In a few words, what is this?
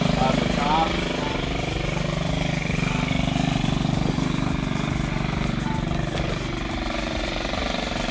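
hedge trimmer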